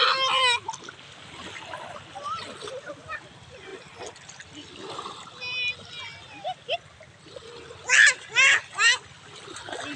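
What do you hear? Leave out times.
Children splashing through shallow sea water in several long bursts, mixed with children's voices.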